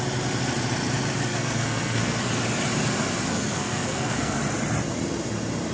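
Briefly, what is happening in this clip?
Road traffic passing: the engines of an auto-rickshaw, a car, a motorcycle and a box truck go by in a steady mix.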